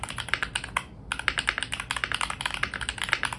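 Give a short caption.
Continuous typing on a modded DK68 mechanical keyboard with lubed MMD Holy Panda tactile switches, a foam-filled, tape-modded case and Cherry-profile keycaps.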